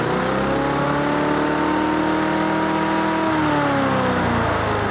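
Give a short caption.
Briggs & Stratton lawn mower engine running with its mechanical governor overridden by hand at the throttle linkage.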